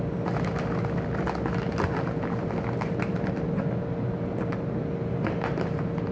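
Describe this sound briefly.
A plastic bubble-wrap pouch rustling and crinkling as it is handled and set down with other packing items, with scattered sharp clicks over a steady hum.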